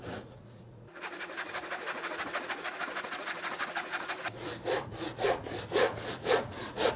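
Handsaw crosscutting a rough-sawn board, each stroke a rasping rub of the teeth through the wood, at about two strokes a second. In the middle stretch the strokes come much faster and closer together.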